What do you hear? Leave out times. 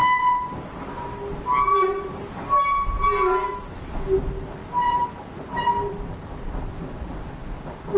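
A railway locomotive horn sounds in about ten short toots, one of them longer, over steady train noise.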